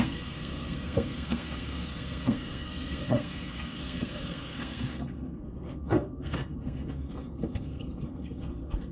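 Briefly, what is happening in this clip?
Water running from a kitchen tap in a steady hiss, with a few light clinks and knocks of glass or dishware.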